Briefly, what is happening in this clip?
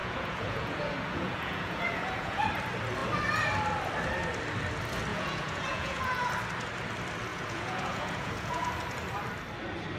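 Indistinct background chatter of several people talking, over a steady low hum.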